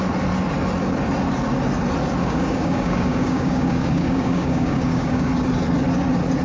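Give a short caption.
1966 Ford GT40's 289 cubic-inch V8 race engine idling steadily and loudly.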